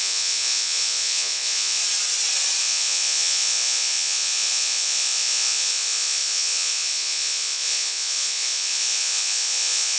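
Compressed air hissing from a cheap Harbor Freight powder coating gun spraying powder: a few quick blips of the trigger, then a steady hiss for about ten seconds that cuts off suddenly near the end.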